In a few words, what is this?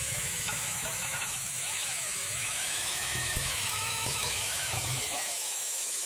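electric drill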